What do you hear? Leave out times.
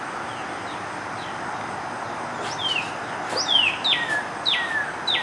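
Northern cardinal singing.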